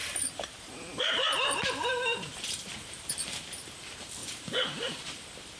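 A dog yapping: a quick run of short, high yips about half a second in, then two more near the end, with a sharp click among the first run.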